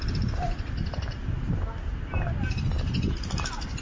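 A crow cawing several times, harsh short calls, over a steady low rumble of wind and handling on the microphone.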